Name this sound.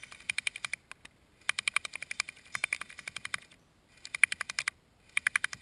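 airsoft gun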